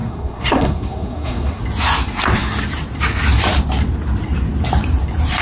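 Pages of a paperback book turned by hand: a few soft paper rustles and flicks as the leaves go over, the loudest near the end.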